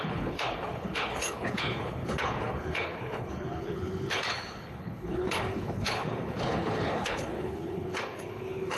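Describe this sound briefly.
A steel hand tool striking and working the metal connector hardware at the joint between two ribbon-bridge bays.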